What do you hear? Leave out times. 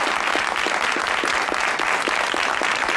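Studio audience applauding, a dense run of many hands clapping at a steady level.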